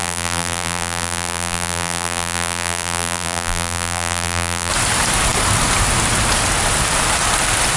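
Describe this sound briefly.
Steady rain falling, an even hiss of many drops, with a few brief low rumbles mixed in.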